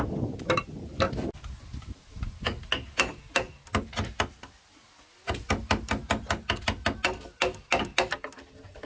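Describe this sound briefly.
Wooden mallet striking a steel chisel to chop a mortise in a timber beam.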